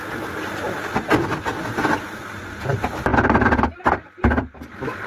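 People talking, with a few sharp knocks and a short scraping noise about three and a half seconds in as a stone countertop slab is handled and set onto its base.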